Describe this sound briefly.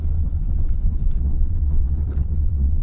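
Loud, steady low rumble of a moving vehicle.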